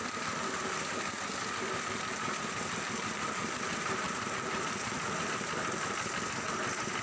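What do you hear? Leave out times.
Plastic-recycling grinder and washer running steadily, belt-driven by a small stationary engine, with a constant whine over the machine noise.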